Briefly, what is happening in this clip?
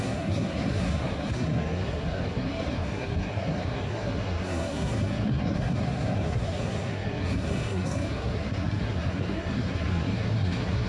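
Double-stack intermodal container train's cars rolling past at steady speed: a continuous rumble and rail wheel noise.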